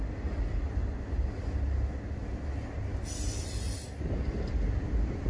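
A long freight train of enclosed autorack cars rolling past with a steady low rumble. A brief high-pitched wheel squeal comes about three seconds in.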